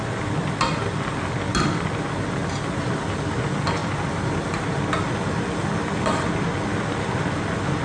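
Strawberry syrup simmering in a stainless steel saucepan, bubbling steadily while a metal spoon stirs it and clinks against the pan about half a dozen times.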